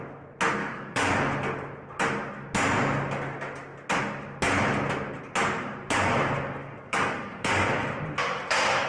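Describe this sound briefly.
Hammer blows on the steel frame of a rolling shutter being fitted. A few scattered knocks come first.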